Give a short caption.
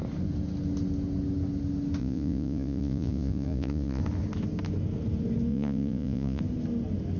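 Bus engine and road rumble heard inside the passenger cabin while driving, with the engine note stepping up and down in pitch several times.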